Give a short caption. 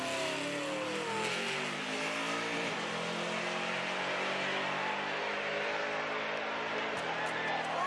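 Car engines revving hard and dropping back, the pitch sweeping down each time the throttle is let off, several times.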